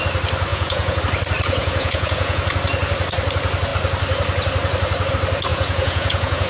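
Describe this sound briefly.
Outdoor ambience: a steady low hum.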